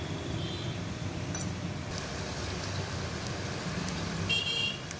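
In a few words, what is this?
hammer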